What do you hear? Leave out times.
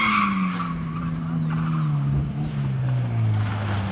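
Several competition cars driven hard one after another, engines revving up and dropping back through gear changes and lifts.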